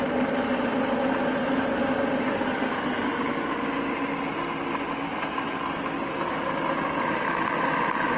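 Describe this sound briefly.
Standard Modern 1333 gear-head lathe running, its spindle turning and its carriage moving under power feed.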